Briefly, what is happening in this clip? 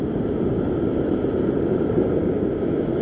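Ocean surf surging and breaking over rocks: a steady, loud rush of white water, mixed with wind on the microphone.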